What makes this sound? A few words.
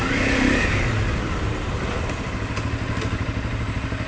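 motorcycle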